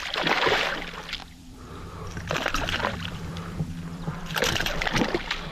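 A hooked blue peacock bass thrashing at the water's surface, splashing in several irregular bursts as the landing net scoops it up.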